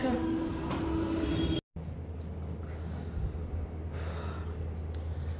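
A woman speaks briefly, then after an abrupt cut a steady low hum with an even hiss runs on.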